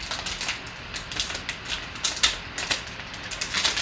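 Silver foil wrapper of a trading-card pack crinkling as it is torn open and peeled back from the cards: a quick, irregular run of sharp crackles.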